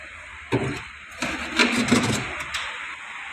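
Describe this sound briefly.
A refrigerator door being opened, with a few sharp knocks and clunks as things inside are handled.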